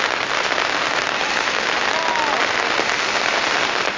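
Steady hissing noise full of small ticks and crackles, with a faint distant call or shout about two seconds in.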